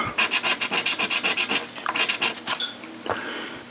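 Scratch-off coating being rubbed off a Loteria lottery scratcher ticket in quick, rapid strokes, about six scrapes a second, stopping about three seconds in.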